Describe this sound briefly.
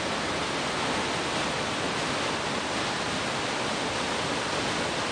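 Rushing water of a mountain waterfall and rocky stream.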